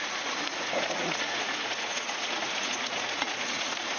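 Beef and spinach stew sizzling in a pot on high heat, a steady hiss full of fine crackles.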